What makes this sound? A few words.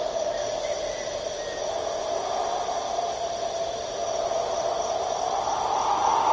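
siren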